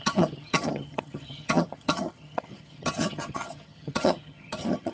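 Metal spoon clinking and scraping against a cooking pot while stirring boiled mung dal, about a dozen irregular strikes.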